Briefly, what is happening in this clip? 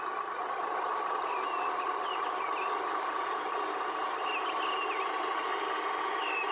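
Tamiya RC truck's onboard sound module playing a steady simulated diesel truck engine sound through its small speaker.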